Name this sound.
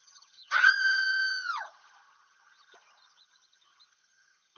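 animal call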